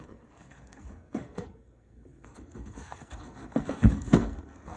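Cardboard packaging being handled: a boxed pack of biscuits rubbed and shifted inside a cardboard shipping carton, with light scraping and rustling and a few soft knocks, the two loudest about four seconds in.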